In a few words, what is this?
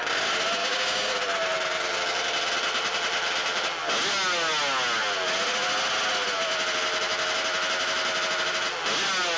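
motorcycle engine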